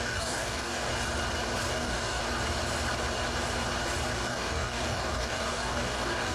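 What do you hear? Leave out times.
Electric soft wash booster pump running steadily while water hisses out of the spray wand, pushing air out of the line.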